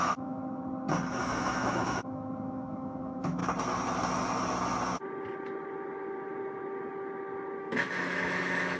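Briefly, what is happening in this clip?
Electric arc welding on steel plate.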